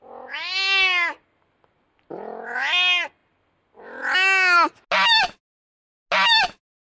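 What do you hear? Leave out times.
Cat meowing repeatedly, with a pause between calls. Each meow rises and falls in pitch.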